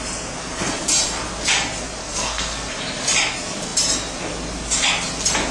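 Irregular metallic clanks and knocks, about ten of them, one every half second to second, over a steady low hum.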